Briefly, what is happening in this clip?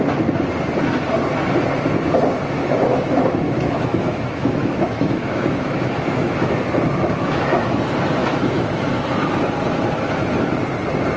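Meitetsu 100 series commuter train running at speed, heard from inside the driver's cab: a steady rumble of wheels on the rails with a few clacks over rail joints.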